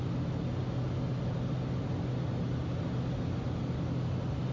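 Cessna 208 Caravan's PT6A turboprop engine and propeller running steadily, heard from inside the cockpit as an even, loud noise over a strong low hum.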